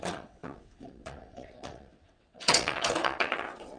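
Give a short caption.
Foosball table in play: the ball knocked by the plastic players and clacking against the table, with the rods bumping as they are spun and slid. The knocks come in quick, irregular clusters.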